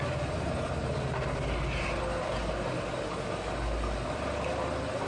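Wooden spatula stirring a thin gelatin mixture in a nonstick saucepan on the stove, with soft scrapes and sloshes over a steady low hum.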